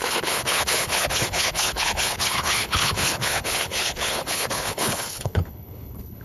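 Homemade insulation knife, an old handsaw sharpened into a blade with a grinder, sawing quickly through a slab of compressed rock wool faced with aluminium foil, in a fast even rasping of about five strokes a second. The sawing stops about five and a half seconds in with a single knock.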